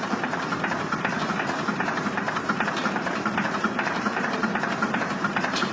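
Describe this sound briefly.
A mill steam engine's barring engine running on compressed air, turning the main engine over: a rapid, even mechanical clatter.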